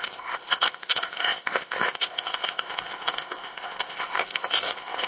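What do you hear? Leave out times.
Metal rocker arm studs and pushrod guide plates clinking and clicking as they are set by hand onto an aluminum small-block Chevy cylinder head: many short, irregular clinks.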